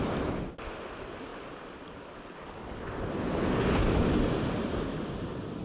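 Ocean surf breaking and washing up a sandy beach, with wind on the microphone. The sound drops suddenly about half a second in, then the wash swells to its loudest near the middle and fades.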